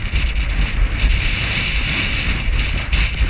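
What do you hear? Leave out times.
Loud, steady wind noise buffeting a GoPro Hero 4's microphone from a galloping horse, a continuous rushing with a heavy low rumble, with an odd faint click now and then.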